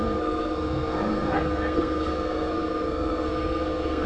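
A steady hum with several constant tones, under faint, indistinct voices.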